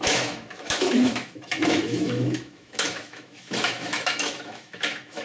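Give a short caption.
Table hockey in play: irregular sharp clacks of the puck and rod-driven players hitting each other and the board, mixed with short whirs from the robot's electric motors spinning and sliding the player rods.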